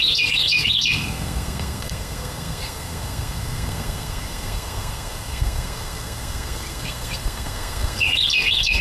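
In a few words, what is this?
songbird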